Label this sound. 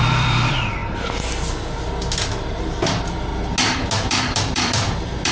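hand dryer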